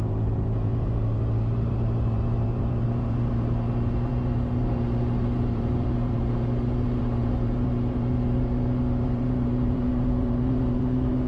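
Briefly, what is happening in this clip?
Honda Navi's small single-cylinder four-stroke engine running at a steady cruising speed, heard from the rider's seat.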